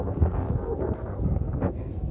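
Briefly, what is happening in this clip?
Wind buffeting the phone's microphone, a loud, uneven low rumble, with scattered faint clicks and knocks from handling over it.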